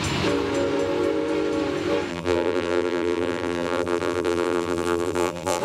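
Santa Fe 3751, a 1927 Baldwin 4-8-4 steam locomotive, approaching and passing at speed with its multi-note chime whistle blowing long blasts. The whistle starts under half a second in, breaks briefly about one and a half seconds in and again near the end, over the steady rumble of the moving train.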